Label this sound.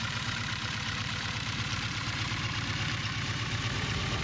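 aircraft engine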